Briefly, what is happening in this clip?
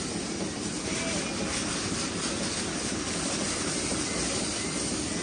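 Tractor engine running steadily at low speed.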